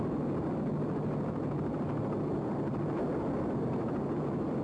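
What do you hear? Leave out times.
Military helicopter in flight: a steady rush of rotor and engine noise with a low hum.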